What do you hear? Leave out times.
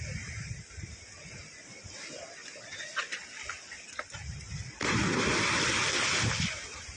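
A person jumping from a rock ledge into the sea.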